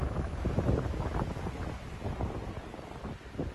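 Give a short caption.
Wind buffeting the microphone over the rush of rough Baltic Sea surf breaking on the shore. The gusts are strongest in the first two-thirds and ease off later, when a few brief knocks are heard.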